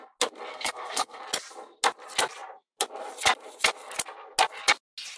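Small magnetic balls snapping together as blocks of them are pressed onto a magnetic-ball wall: sharp, irregular clicks, about two to three a second, each with a brief metallic ring. Near the end the clicks give way to a softer rustle.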